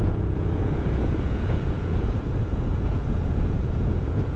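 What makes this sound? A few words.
motorcycle exhaust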